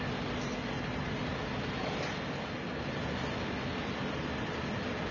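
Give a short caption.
Steel re-rolling mill running while red-hot rebar rods are rolled: a loud, steady machinery din with a constant hum and scattered clanks.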